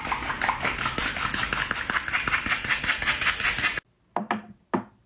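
Thick aloe vera gel squelching and crackling as hands pull and squeeze it out of a jar, a dense crackly sound for about four seconds that cuts off abruptly, followed by two short knocks near the end.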